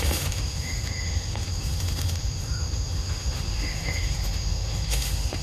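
Steady chorus of insects, a shrill high hum made of two constant tones, with one sharp click about one and a half seconds in and a low rumble underneath.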